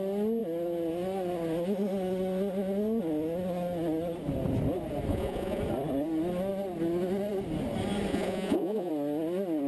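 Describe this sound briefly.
1992 Honda CR125's two-stroke single-cylinder engine racing, revving up and falling off again and again as the rider works the throttle and shifts gears.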